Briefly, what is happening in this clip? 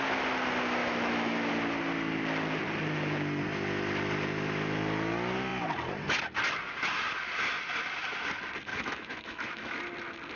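Suzuki SV650 race bike's V-twin engine running hard, its pitch stepping with gear changes.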